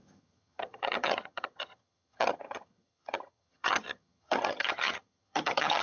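Small plastic toy pieces clattering and clicking as they are handled and tidied inside a plastic playset, in a run of short, irregular bursts.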